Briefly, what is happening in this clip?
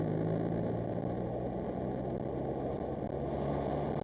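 Car engine and tyre noise heard from inside the moving car's cabin.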